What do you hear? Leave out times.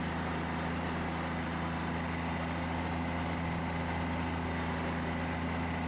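2005 Kubota BX23 sub-compact tractor's three-cylinder diesel engine running steadily at an unchanging pitch while it powers the backhoe as the boom and bucket are worked.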